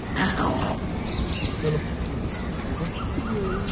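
Birds calling in the open: small birds chirping over and over, with one loud harsh call about half a second in.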